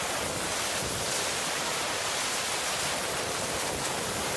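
Compressed-air blow gun blasting steadily, blowing leftover sandblasting grit out of the corners of a freshly blasted engine block.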